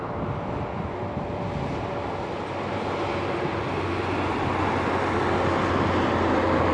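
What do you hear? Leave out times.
Airbus A319 jet engines running as the airliner slows after landing and taxis, a steady rushing noise with a faint whine.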